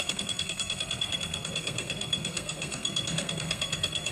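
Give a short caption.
Microcosm M88 miniature walking-beam steam engine running fast, a rapid mechanical clatter with a steady high tone.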